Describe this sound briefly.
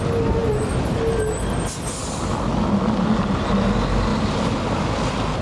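Heavy goods lorries and other traffic passing close by on a busy main road: steady, loud engine and tyre noise, with the sound changing abruptly a few times.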